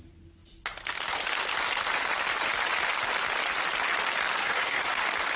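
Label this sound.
applause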